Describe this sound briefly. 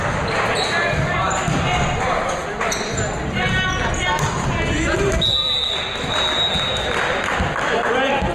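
Echoing gymnasium sound: voices of players and onlookers talking and calling, with balls bouncing and slapping on the hardwood floor throughout. A short high-pitched tone sounds several times.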